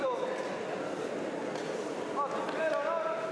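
Onlookers' voices in a sports hall: a steady background hubbub, with a short call at the start and a few more voiced calls about two to two and a half seconds in.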